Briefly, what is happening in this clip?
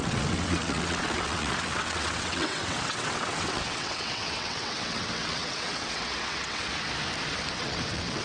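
Heavy rain and hail pelting down in a thunderstorm: a dense, steady hiss of water and ice hitting the ground and surrounding surfaces.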